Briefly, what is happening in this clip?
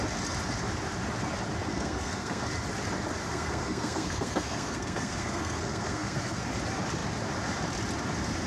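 Passenger train running along the track, heard from on board through an open window: a loud, steady noise of the wheels on the rails.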